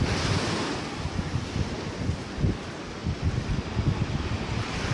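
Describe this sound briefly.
Small sea waves breaking and washing up a sandy shore.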